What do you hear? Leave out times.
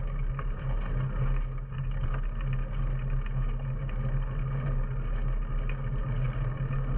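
Steady loud rumble of wind and road noise on a bike-mounted action camera as a mountain bike rolls along an asphalt road on knobby tyres.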